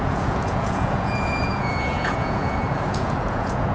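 Steady outdoor city street noise, a low rumble of traffic, with a faint high-pitched squeal from about one to three seconds in.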